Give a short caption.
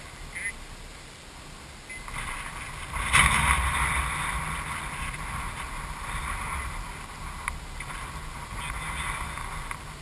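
Wind buffeting an outdoor camera microphone.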